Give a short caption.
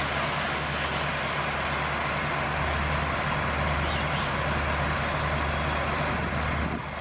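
Alsthom diesel-electric locomotive's diesel engine running with a steady low drone, over a general rumbling noise.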